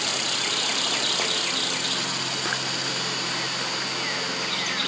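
A steady, high-pitched chorus of summer insects buzzing without a break, with a few faint, short falling bird chirps near the end.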